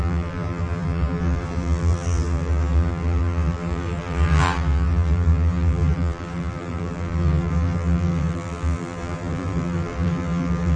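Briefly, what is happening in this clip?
Car engine and road noise heard from inside the cabin while driving at a steady speed, a low rumble that swells and eases slightly.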